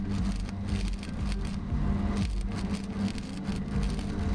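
Electric welding arc crackling and sputtering steadily while a small steel tab is welded onto a steel exhaust pipe, with a steady low hum underneath.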